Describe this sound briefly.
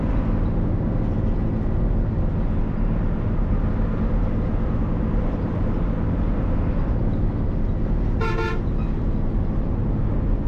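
Bus engine running steadily while under way.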